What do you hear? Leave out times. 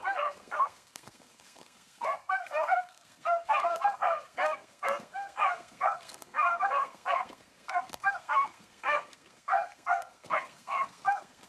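A pack of beagles baying in a fast, steady string of short barks as they run a rabbit by scent.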